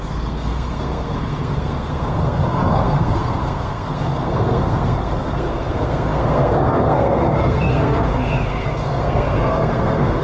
Branik station; announcements, train in & out, atmosphere, Praha-Braník, Praha, Czechia - Branik station; announcements, train in & out, atmosphere
Small station atmopshere. There are 4 trains per hour here. A blackbird sings in the mid distance.